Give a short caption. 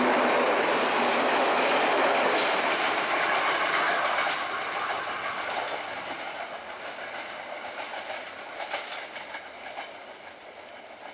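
A passenger train's carriages roll past at speed, their wheels clattering over the rail joints.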